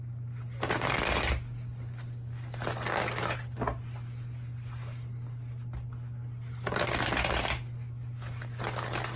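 A tarot deck being shuffled by hand in four short bursts of riffling and sliding cards, each about half a second to a second long, over a steady low hum.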